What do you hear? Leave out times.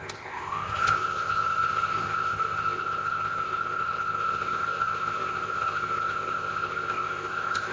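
Electric stand mixer running, its paddle beater kneading bread dough in a steel bowl.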